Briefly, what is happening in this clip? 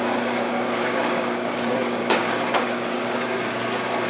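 A knife cuts pineapple on a plastic cutting board, with about four sharp knocks of the blade striking the board. Underneath is the steady hum of an Omega VRT350 masticating slow juicer running.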